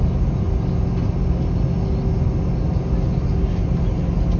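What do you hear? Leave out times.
Rolls-Royce BR715 turbofans of a Boeing 717 at taxi idle, heard inside the cabin as a steady low rumble with a faint hum, as the jet rolls slowly along the taxiway.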